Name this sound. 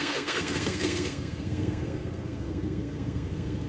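scooter engine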